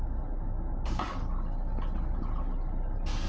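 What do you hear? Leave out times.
Steady low rumble of an M7 electric railcar running, heard inside its restroom.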